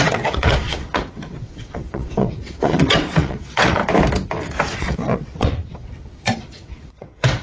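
Handling noise as an AC power cord is plugged into the side of a FOSSiBOT F2400 portable power station: the cord rustling against the plastic casing, with clicks and knocks, and a few sharp single knocks in the second half.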